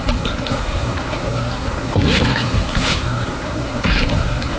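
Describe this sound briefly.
Hands handling a cardboard light-stick box on a wooden table: scattered knocks, taps and scrapes as it is turned over and set down, over a steady low hum.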